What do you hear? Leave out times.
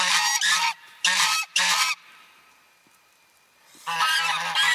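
Four domestic geese honking excitedly.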